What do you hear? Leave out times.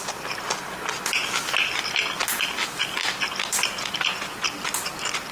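Close-up eating sounds: irregular sharp clicks and scrapes of a utensil against a plastic takeout tray as rice is mixed into braised monkfish sauce, together with wet chewing and lip-smacking.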